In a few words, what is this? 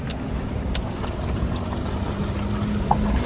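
vehicle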